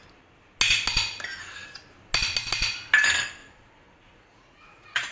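Steel spoon clinking and scraping against stainless-steel bowls while scooping yogurt, in a few short clattering bursts with a metallic ring: about half a second in, around two and three seconds in, and once more briefly near the end.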